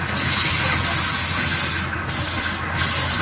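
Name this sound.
sanding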